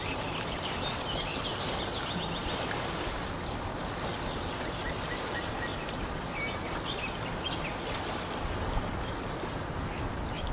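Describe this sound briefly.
Lakeside ambience: a steady wash of rippling lake water.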